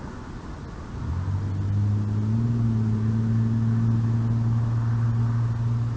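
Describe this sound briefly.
Low, steady engine drone from distant motor traffic over outdoor background noise.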